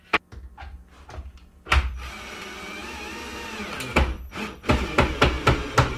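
Cordless drill/driver driving screws through a wooden board into a cabinet top. A few light clicks come first, then the motor whirs steadily for about two seconds and slows as the screw tightens, followed by a run of short rapid bursts.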